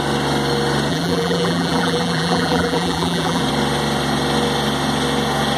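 Engine running steadily at constant speed with an even hum, powering a mechanized fertilizer-spreader hopper.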